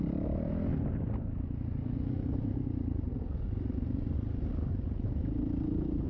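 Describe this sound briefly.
Dirt bike engine running under way, its pitch rising and falling as the throttle is opened and closed over rough ground. Occasional knocks and rattles come from the bike.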